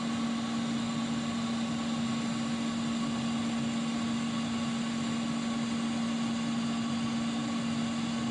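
TIG welding arc running steadily, a continuous hum with a hiss, as filler rod is hand-fed into a steel bracket joint on a front suspension spindle. It cuts off suddenly near the end.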